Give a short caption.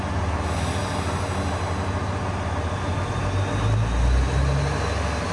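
JR Central HC85 hybrid diesel train's engine running steadily at the platform.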